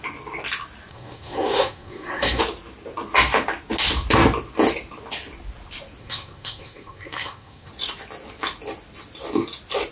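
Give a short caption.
Wet chewing and mouth smacking as someone eats doner kebab meat with chips and salad.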